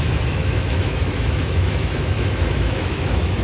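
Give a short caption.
Double-stack intermodal freight cars rolling past: a steady, loud rumble of steel wheels on the rails.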